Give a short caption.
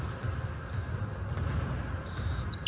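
Basketball being dribbled on a hardwood gym floor, a run of repeated deep bounces, with short high squeaks of sneakers on the wood a few times as the players cut.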